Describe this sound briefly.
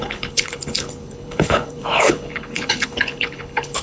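Close-miked eating: a woman chewing and biting spicy braised fish and enoki mushrooms, with many short, uneven wet mouth clicks and smacks. A faint steady hum runs underneath.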